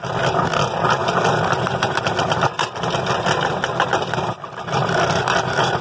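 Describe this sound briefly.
Scroll saw blade reciprocating through a poplar lighthouse blank, cutting a window opening in a compound cut: a fast, steady rasp, broken by a few brief pauses.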